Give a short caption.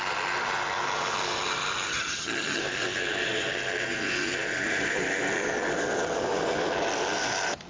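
Scroll saw with a #7 Pegas spiral blade cutting birch plywood, a steady buzzing rasp.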